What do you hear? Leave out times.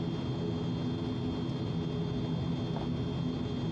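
Turboprop airliner's engines running at taxi power, heard from inside the passenger cabin as a loud, steady drone with several fixed hum tones.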